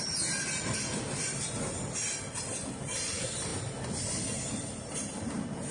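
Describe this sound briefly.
Norfolk Southern diesel locomotives running light past at close range: engines running, wheels clacking over the rail joints and squealing.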